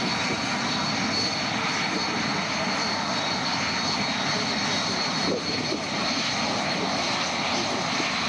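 Twin Adour turbofan engines of a SEPECAT Jaguar GR.1 jet running steadily as it taxis: a loud, even jet rush with a high whine through it.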